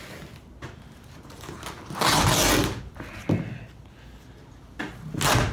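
Glued-on vinyl top being ripped off a Cutlass's roof by hand: a long rip about two seconds in, a short one soon after, and another starting near the end.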